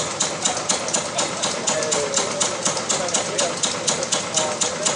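A machine clicking in an even rhythm, about five sharp ticks a second, with the chatter of voices behind it.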